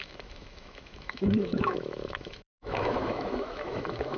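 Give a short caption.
Muffled underwater sound from a submerged camera: scattered sharp clicks and crackles.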